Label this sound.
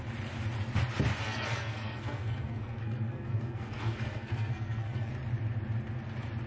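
plastic bag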